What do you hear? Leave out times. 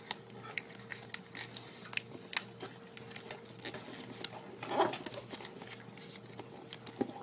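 Origami paper being folded and creased by hand: irregular crinkling and crackling rustles, many small ones with a few sharper cracks, over a faint steady hum.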